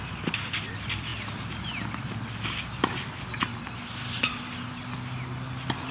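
Tennis ball struck by racquets and bouncing during a rally: sharp single pops about a second apart, with birds chirping now and then.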